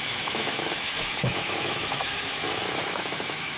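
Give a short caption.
LEGO Power Functions motor driving the winch of a LEGO Technic Mobile Crane MK II (42009) through its gearing, lowering the hook. It makes a steady whirring hiss with a few faint clicks.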